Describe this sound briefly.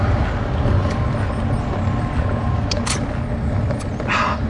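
Steady low rumble of riding noise picked up by a camera on a bicycle grinding slowly up a steep climb.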